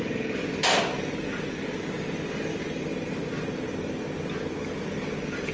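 A steady mechanical hum from a small motor starts up. A single sharp knock comes about half a second in, and a few faint ticks follow later.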